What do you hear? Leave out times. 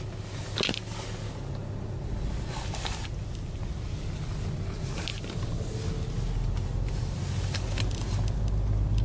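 Ford car's engine running and the car rolling slowly, heard from inside the cabin as a steady low rumble.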